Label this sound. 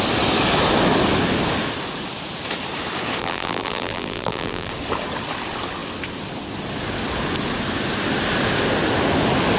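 ocean waves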